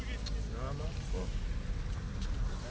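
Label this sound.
car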